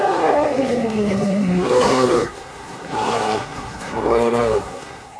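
A bear roaring, four long calls over about five seconds, the first sliding down in pitch.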